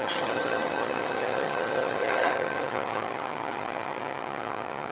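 MTR M-Train doors closing: a steady door-closing warning tone with a loud hiss over it, which cuts off as the doors shut about two and a half seconds in. The train's equipment hums steadily underneath.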